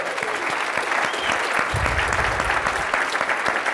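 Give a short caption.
Audience applauding: many hands clapping in a dense, steady patter that starts suddenly.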